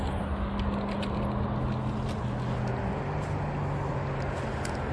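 Steady low engine drone with a hum whose pitch drops about three seconds in, mixed with a few light ticks.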